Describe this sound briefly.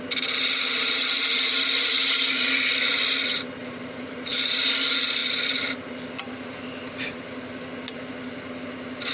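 Wood lathe turning an oak blank.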